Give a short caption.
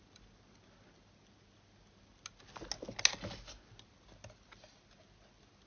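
Small clicks and handling noises from the opened Sony WM-EX900 cassette Walkman as its parts are turned in the hand and the tape-detection switch is probed with metal tweezers.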